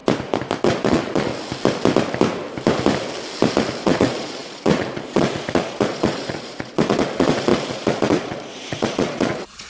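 Fireworks going off: many sharp bangs and crackles in quick, irregular succession, stopping just before the end.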